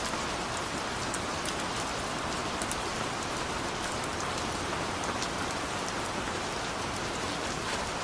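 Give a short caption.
Steady rain falling, an even patter with scattered sharper drop ticks, laid in as a calm rain-sound background track.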